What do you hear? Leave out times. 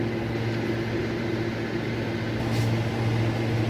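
Steady low mechanical hum of supermarket refrigerated display cases and ventilation, a machine drone with no other sound standing out.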